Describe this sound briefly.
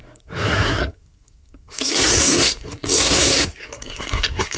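Close-miked eating of kimchi stew with ramen noodles: soft chewing clicks and mouth smacks throughout.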